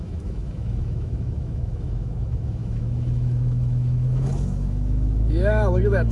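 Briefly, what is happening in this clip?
Car engine and road noise heard from inside the cabin while driving on a snowy road: a steady low drone whose pitch steps up and down a few times with speed.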